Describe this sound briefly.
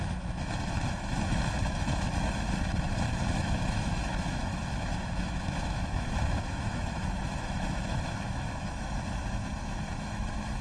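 Motorcycle on the move at road speed.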